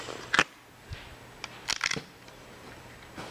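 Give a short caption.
Hands working stretched rubber bands off a clear plastic Rainbow Loom with a plastic hook, giving scattered light clicks, taps and small rubbery scrapes at irregular intervals. A faint steady low hum sits underneath.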